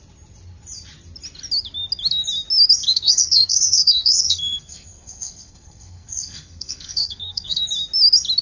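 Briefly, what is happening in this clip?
Caged blerengan songbird singing.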